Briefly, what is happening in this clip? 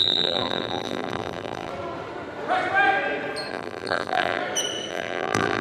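Basketball game in a gym: a ball bouncing on the hardwood floor with sharp knocks, amid shouting voices from players and spectators, all echoing in a large hall.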